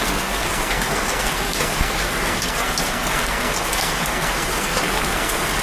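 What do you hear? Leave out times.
Steady rain falling: an even hiss with many close drops ticking sharply through it.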